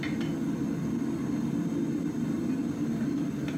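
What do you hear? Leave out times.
Hand hammer striking a red-hot steel bar on an anvil in five quick bursts of four to six sharp blows, with pauses between them. A steady low rumble runs underneath.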